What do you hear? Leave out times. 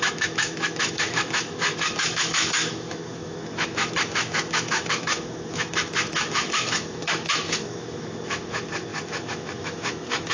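Quick, repeated scratching strokes of a sculpting tool's tip brushed across fabric as it sweeps fabric-marker dye out from the centre of a fabric flower.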